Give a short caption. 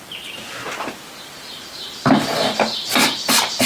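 An old two-inch framing chisel handled and honed on a sharpening stone.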